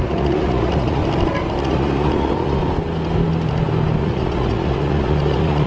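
Motorcycle engine running steadily while riding at road speed, heard from the rider's seat, with a low even engine hum and road noise.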